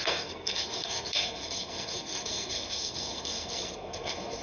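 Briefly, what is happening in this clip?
A small brush scrubbing a sliding window's sash rail to break up dried, caked-on dirt.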